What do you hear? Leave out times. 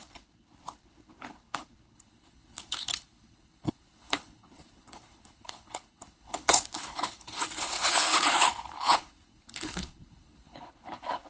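Masking tape being peeled off watercolor paper: a faint sticky tearing rasp in a few short stretches.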